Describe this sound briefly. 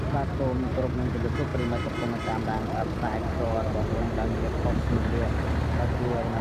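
Heavy road traffic passing close by.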